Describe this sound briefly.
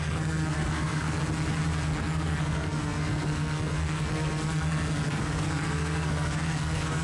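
FPV quadcopter's motors and propellers humming steadily in a hover, heard up close from the drone's own camera.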